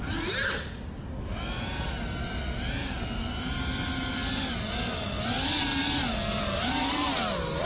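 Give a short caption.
Whine of a GEPRC CineLog35 cinewhoop's motors and propellers in flight, several pitches rising and falling together as the throttle is worked.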